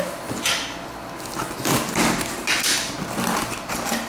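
Cardboard box being torn open by hand: a run of short ripping and crinkling sounds, the loudest a sudden snap about two seconds in.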